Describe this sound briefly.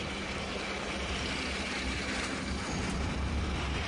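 Steady road and traffic noise while riding along a city road: vehicle engine hum and tyre rumble.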